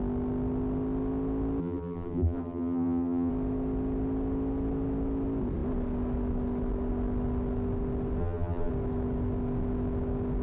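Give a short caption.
Motorcycle engine with an SC-Project aftermarket exhaust, running loud and steady under way.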